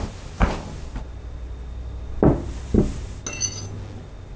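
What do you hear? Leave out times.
Metal spoon clinking against a ceramic bowl while eating: a series of separate taps.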